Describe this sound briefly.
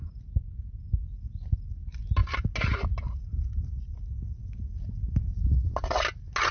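Dry, thin flatbread crackling and rustling as it is torn and handled, in several short bursts.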